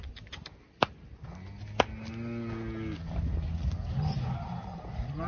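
Beef cattle mooing: a long low moo starting about one and a half seconds in, followed by more overlapping calls and a rising call near the end. Two sharp clicks about a second apart cut through near the start.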